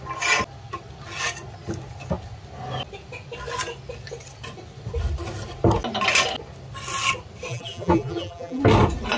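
A marker scratching and a metal carpenter's square and steel rule scraping and tapping on a planed wooden beam as it is marked out, in short irregular strokes.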